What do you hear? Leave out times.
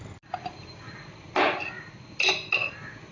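Metal kitchen utensils clinking against pans.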